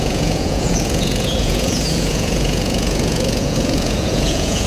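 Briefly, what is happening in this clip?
Rental go-kart engine running hard, heard close up from an onboard camera on the kart, its pitch rising and falling as the kart accelerates and slows through the corners.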